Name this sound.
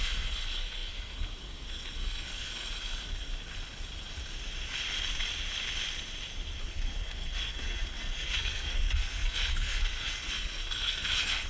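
skis on snow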